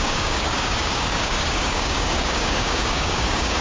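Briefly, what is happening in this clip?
Steady rain, an even hiss that does not rise and fall.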